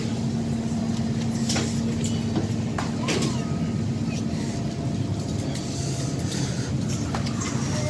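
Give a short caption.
Supermarket background: a steady low hum along a refrigerated aisle, with scattered faint voices.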